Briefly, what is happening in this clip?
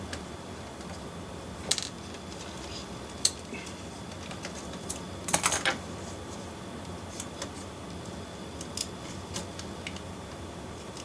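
Scattered small clicks and clinks of a 00 gauge model locomotive chassis and its small metal parts being handled and taken apart by hand.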